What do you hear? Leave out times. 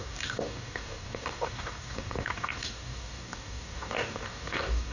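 A person chewing soft cream-cheese-filled injeolmi rice cake: irregular, wet mouth clicks and smacks.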